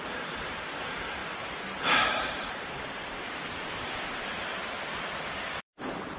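Steady rushing of a rocky creek, with a short louder burst of noise about two seconds in. The sound cuts out for a moment about five and a half seconds in.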